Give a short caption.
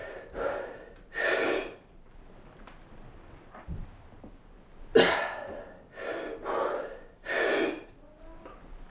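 A man breathing hard and forcefully mid-set under a heavy barbell during back squats.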